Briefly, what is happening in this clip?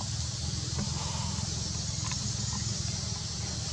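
Outdoor ambience among trees: a steady low rumble under a steady high hiss, with a few faint clicks scattered through.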